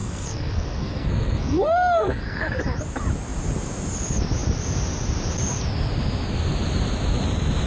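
Whitewater rushing steadily around a kayak running a steep, foaming slide, heard from a camera on the boat. About one and a half seconds in, a short cry rises and falls in pitch over the rush of water.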